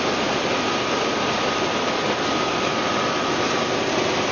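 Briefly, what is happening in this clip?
5XZD-15AC grain cleaner and grader running, a steady, loud mechanical noise with grain pouring through its screens.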